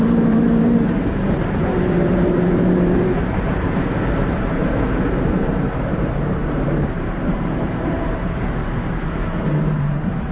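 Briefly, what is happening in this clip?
Renault Clio 182's 2.0-litre four-cylinder engine, breathing through a cone filter intake, running hard at track speed as heard from inside the cabin. Its pitch holds steady for stretches, with several sudden changes in pitch.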